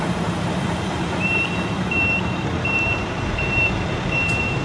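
A vehicle's reversing alarm beeping, a single high tone repeating about three times every two seconds, starting about one and a half seconds in. Under it runs a steady low engine rumble.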